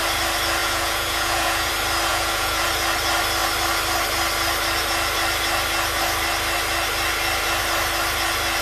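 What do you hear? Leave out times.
Hair dryer running steadily, blowing warm air to dry a fresh airbrushed coat of paint.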